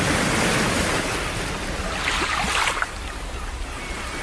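Steady rushing ambient noise, with a few faint, short, high chirps about two to three seconds in.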